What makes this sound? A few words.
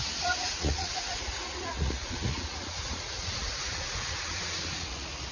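wind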